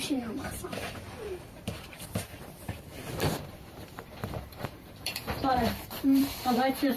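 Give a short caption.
Speech only: short bursts of talk from women and a child in a small room.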